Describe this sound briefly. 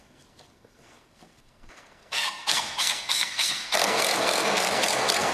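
DeWalt cordless impact driver sinking a screw through a shim into a door jamb.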